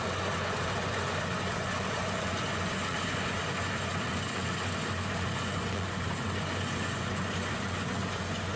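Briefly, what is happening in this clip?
Kubota 95 combine harvester running steadily: the diesel engine's drone over the constant rush of the cutting and threshing machinery.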